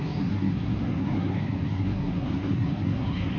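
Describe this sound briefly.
An engine idling steadily, a continuous low hum that keeps an even level, with a few faint short knocks over it.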